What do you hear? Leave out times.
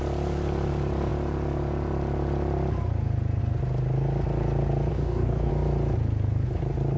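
Polaris RZR side-by-side engine heard from on board, idling with an even rapid pulse.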